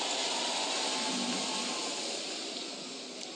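Large congregation applauding and cheering, a dense even wash of crowd noise that slowly dies away.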